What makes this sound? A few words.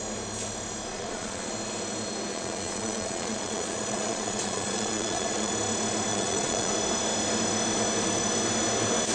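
workshop machine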